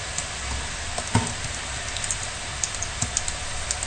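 Light, scattered clicks of a computer keyboard and mouse, a few a second, over a low hum.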